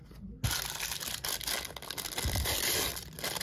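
White paper wrapping crinkling and tearing as hands pull it open around a small plastic toy accessory. A short knock comes at the very start.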